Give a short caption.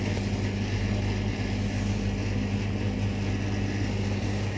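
Steady machine hum: a low drone with an even hiss above it.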